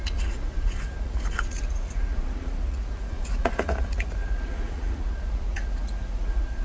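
Small metal carburettor parts clicking and clinking a few times as they are handled and set down on the bench, over a steady low hum.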